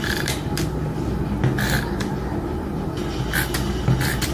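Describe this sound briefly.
Paper handled on a desk: short paper rustles and a few light, sharp clicks and taps as sheets, a photo and peeled backing pieces are moved about.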